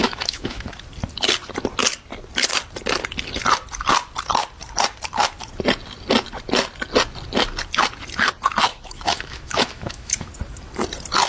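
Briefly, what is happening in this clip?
Close-miked chewing of thick, glassy pieces of jellyfish.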